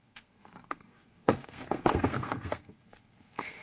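Cardboard fireworks cakes being handled: a click, then about a second of scraping and rustling as a cake is pulled from a stack, with a few light knocks.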